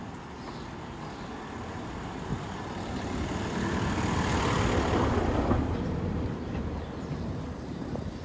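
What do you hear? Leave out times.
Motor vehicles passing close by on a street.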